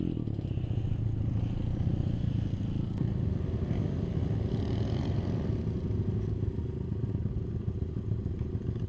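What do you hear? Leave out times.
Kawasaki KLX/D-Tracker single-cylinder four-stroke motorcycle engine revved up and down repeatedly, its pitch rising and falling in sweeps while riding wheelies.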